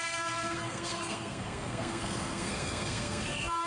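Long, steady vehicle horn blasts held for seconds at a time over street noise, the pitch shifting as one horn gives way to another, with a brief drop near the end.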